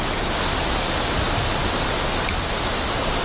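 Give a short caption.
Steady outdoor forest ambience, an even rushing hiss.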